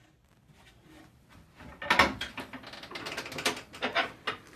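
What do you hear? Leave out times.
Storage compartment doors on a firetruck bed being opened and shut by hand.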